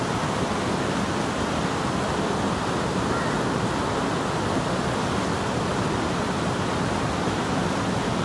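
Steady rushing of a mountain stream flowing over rocks, an even unbroken wash of water noise.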